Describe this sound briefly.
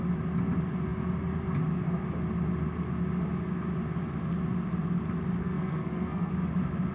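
Tata Hitachi crawler excavator's diesel engine running steadily as it digs.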